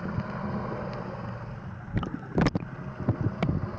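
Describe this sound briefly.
Boat motor heard through the water while the microphone is submerged: a steady, muffled rumbling hum.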